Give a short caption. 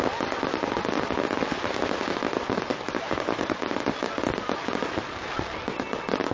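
Fireworks barrage.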